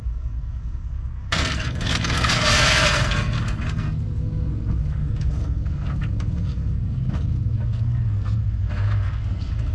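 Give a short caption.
Low, steady rumble of a car running.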